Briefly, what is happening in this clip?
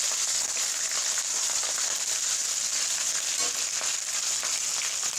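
Green chilies and whole spices sizzling in hot oil in an aluminium karai: a steady high sizzle with small crackles, stirred with a metal spatula that clicks and scrapes against the pan.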